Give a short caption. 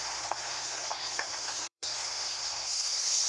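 Sawmill band saw ripping a long timber slab lengthwise: a loud, steady running noise with a strong high hiss from the blade in the wood.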